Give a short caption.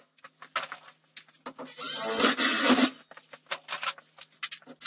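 Cordless drill driving screws in three runs.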